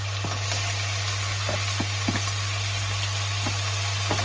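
Onions, peppers and garlic sizzling in hot oil in a stainless steel saucepan, with scattered light taps and clicks as marinated chicken pieces are scraped from a plastic tray into the pan with a wooden spoon. A steady low hum runs underneath.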